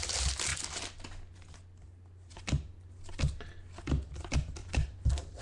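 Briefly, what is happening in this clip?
Trading-card pack wrappers being torn open and crinkled by hand, with cards clicking and sliding against each other.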